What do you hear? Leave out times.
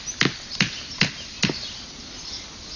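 A wooden tent stake being hammered into forest ground.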